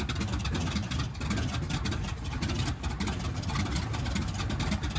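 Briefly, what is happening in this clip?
Grumman TBM Avenger's Wright R-2600 fourteen-cylinder radial engine running just after a cold start.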